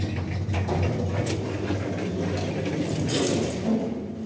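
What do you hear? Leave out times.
Passenger lift's automatic car and landing doors opening.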